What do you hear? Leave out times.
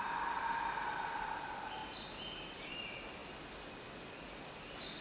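Tropical forest ambience: insects keep up a steady high-pitched drone throughout.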